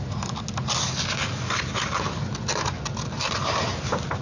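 A page of a hardcover picture book being handled and turned by hand: a run of short papery rustles and scrapes, over a steady low hum.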